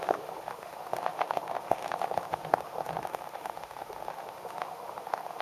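Shallow seawater heard through a submerged camera: a dense, fizzing crackle of many small clicks and bubbling.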